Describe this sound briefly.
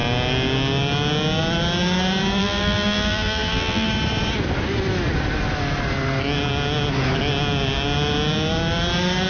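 Two-stroke racing kart engine heard from onboard.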